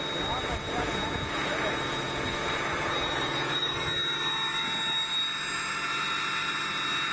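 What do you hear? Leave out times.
Align T-Rex 700E electric RC helicopter flying overhead: a steady high whine from its motor and gears over the rush of the rotor blades.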